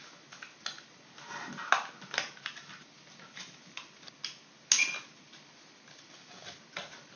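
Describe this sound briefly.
Small wooden kit pieces being handled and fitted together: irregular light clicks and taps with brief scraping.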